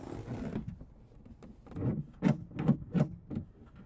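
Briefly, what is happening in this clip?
Clicks, clunks and scraping from a Jaguar X-Type's door latch and lock mechanism being worked by hand inside the stripped door, trying to make the stuck latch release.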